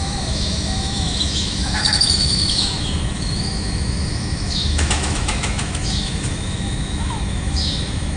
Beyoğlu/Istanbul Province, Turkey - Birds Early morning
Birds and electrical transformer. 2x DPA omni mics, Dat recorder